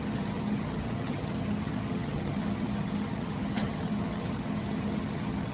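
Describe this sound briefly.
Steady low mechanical hum from a running machine.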